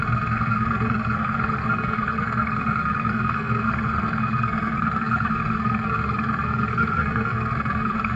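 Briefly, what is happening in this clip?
Motorcycle engine idling steadily.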